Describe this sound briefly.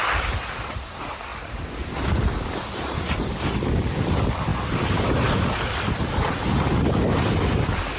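Skis hissing and scraping over groomed snow.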